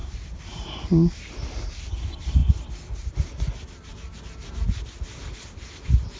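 A hand rubbing and scratching an animal's shaggy coat, a rough, scratchy rustle, with soft low thuds at intervals.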